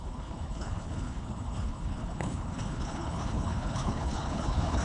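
Class 131 twin-section electric locomotive approaching at the head of a passenger train, its running noise growing steadily louder. A few sharp clicks are heard as wheels cross the points.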